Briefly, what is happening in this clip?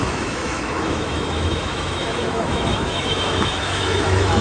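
Steady city road traffic heard from the open upper deck of a moving tour bus: a continuous rumble of engines and tyres with a faint murmur of voices.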